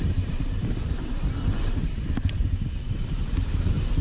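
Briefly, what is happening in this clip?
Wind buffeting the microphone of a handlebar-mounted camera on a mountain bike descending a dirt trail, a steady low rumble mixed with tyre noise on the dirt. Occasional small clicks and rattles from the bike come through.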